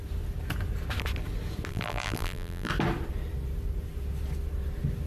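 A few light clicks and small knocks of metal and plastic chainsaw parts being handled during a teardown, with a short scraping rattle about two and a half seconds in.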